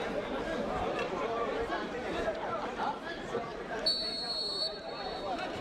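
Spectators' crowd chatter, many overlapping voices talking at once. About four seconds in, a single high, steady whistle-like tone sounds for just under a second.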